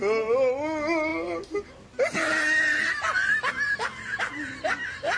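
Laughter: a wavering, drawn-out laugh, then a breathy shriek about two seconds in, followed by a run of short rising laughs a few times a second.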